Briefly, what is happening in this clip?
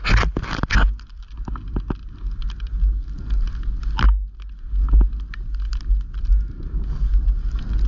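A downhill run through soft powder snow in the trees: a steady hiss and scrape of the snow, with low wind rumble on the microphone. Scattered crackles and knocks run throughout.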